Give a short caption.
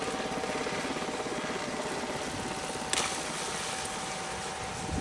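An engine running with a rapid, even pulsing beat that slowly weakens, over a steady high whine.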